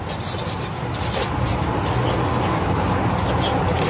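Marker pen writing on paper: faint, short scratches of separate pen strokes.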